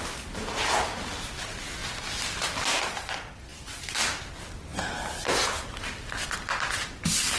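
Plastic film of a foam flooring underlay rustling and crinkling as it is laid down and smoothed flat by hand, in irregular swishes with a few sharp crackles.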